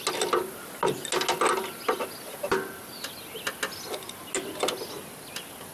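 Adjustable wrench clinking on the nut and bolt of a mower-deck washout port as the nut is snugged down: a string of light metallic clicks and taps, some briefly ringing, thickest about one and a half seconds in and thinning out towards the end.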